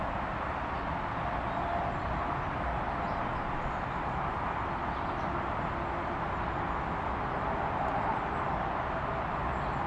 In Sichtweite der A5 dieselbige aufgenommen. Dazwischen liebliches Vogelkonzert.
Ötigheim, Germany, 9 May 2019, 09:07